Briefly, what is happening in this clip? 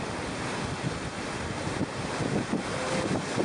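Whitewater rapid rushing and splashing around a raft as it runs the waves, with wind buffeting the microphone.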